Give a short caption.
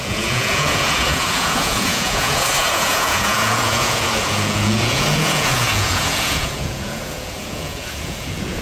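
A Mazda MX-5 Miata's four-cylinder engine revs up and down as the car drifts across wet tarmac.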